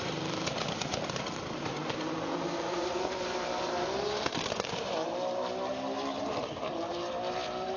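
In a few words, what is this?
race car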